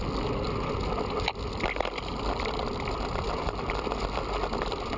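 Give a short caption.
Mountain bike riding fast down a rough dirt trail: a steady rattling, rushing noise of tyres on the ground and the bike clattering over bumps.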